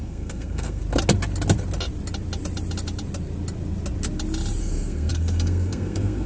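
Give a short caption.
Car engine and road rumble heard from inside the cabin as the car idles.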